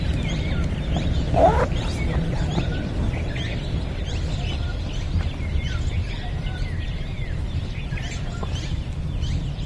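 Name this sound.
birds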